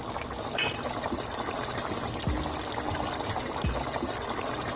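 Hot water pouring from an electric kettle into a glass measuring jug, a soft steady splashing, with one sharp click about half a second in.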